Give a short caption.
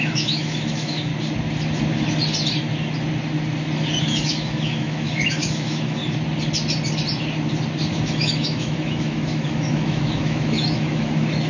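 Caged strawberry finches chirping: scattered short, high chirps.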